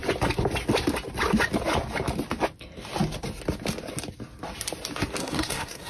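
Plastic film and packaging of a diamond painting canvas crinkling and rustling as it is handled: a dense run of irregular crackles that grows quieter after about three seconds.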